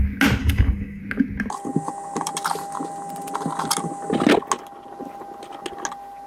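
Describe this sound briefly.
Thin metal blades, a knife and a saw blade, scraping and clicking against a ukulele's wooden bridge and top as the glued bridge is prised loose.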